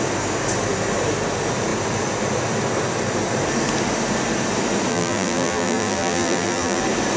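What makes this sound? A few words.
room noise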